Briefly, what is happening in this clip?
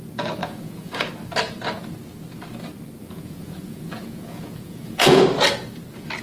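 Scissors and snips cutting through the edge of white plastic armor pieces: irregular crisp snips and crunches.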